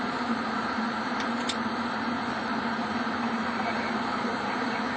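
Steady hum and hiss of the space station module's ventilation, with a low steady tone under it, and a couple of faint clicks about one and a half seconds in.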